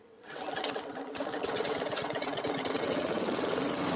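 Old Craftsman 4.5 hp push-mower engine started on ether, since its primer is broken. It catches about half a second in and keeps running, quickly revving up to a steady fast run.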